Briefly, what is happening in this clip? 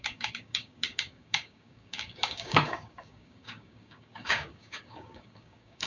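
Light, irregular clicks and taps of small craft decorations being handled and pressed into place on a fake-bake display.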